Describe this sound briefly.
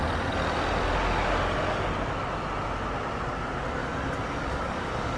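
Motorcycle being ridden in city traffic, its engine and the wind rushing over the rider's camera microphone in a steady noise.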